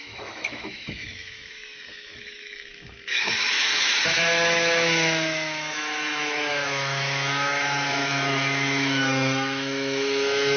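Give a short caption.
DeWalt electric angle grinder cutting a thick plastic barrel.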